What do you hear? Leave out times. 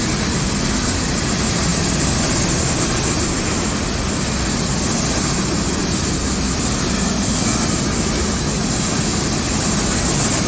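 CSX freight train's hopper cars rolling past close by: a steady, loud rumble of steel wheels on the rails.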